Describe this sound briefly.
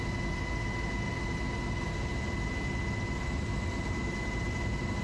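Steady aircraft cabin noise in flight: a low engine rumble with a steady high whine.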